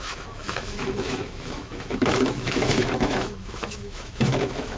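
Paper and thin cardboard crinkling and rustling in a baby's hands as it is scrunched and pulled about, in short irregular bursts that are loudest about two to three seconds in, with one sharper crackle a little after four seconds.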